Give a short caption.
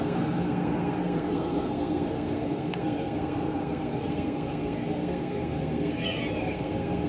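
Electric blower fan inflating a giant inflatable dinosaur, running with a steady droning hum.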